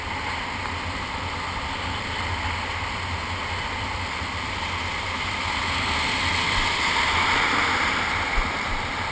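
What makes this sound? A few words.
surf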